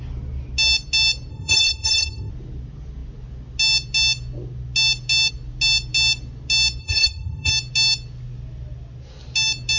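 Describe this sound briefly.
Remote-controlled electric dog training collar beeping in its warning-tone mode: eight quick double beeps at one high pitch, each pair set off by a press of the remote, with short pauses between pairs.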